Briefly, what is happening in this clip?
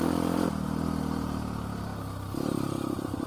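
Motorcycle engine on a ride over a rough dirt trail, the engine pitch rising and falling as the throttle is opened and closed.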